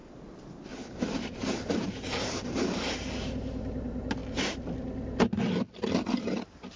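Snow brush sweeping and scraping snow off a car's windshield in uneven strokes, with a few sharp knocks, over a steady low hum.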